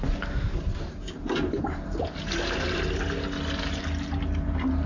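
A few clunks from handling plastic watering cans, then from about two and a half seconds in a steady rush of water pouring into a plastic watering can as it fills.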